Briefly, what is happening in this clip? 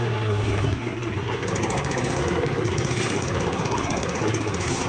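Mahindra tractor's diesel engine running.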